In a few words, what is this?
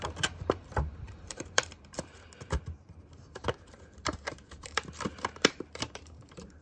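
plastic packaging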